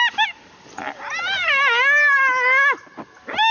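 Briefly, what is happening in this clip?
Spotted hyenas squealing and giggling in a fight with wild dogs over a kill: a run of short high-pitched calls.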